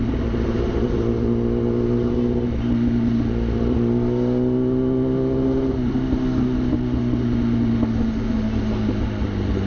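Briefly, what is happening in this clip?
Kawasaki ZX-10R's inline four-cylinder engine running at low revs in traffic, its pitch slowly falling and rising several times as the throttle is eased on and off, with a steady rush of wind noise.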